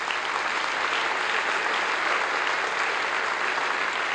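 Large audience in a big hall applauding steadily.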